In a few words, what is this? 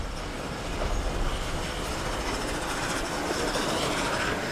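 steam train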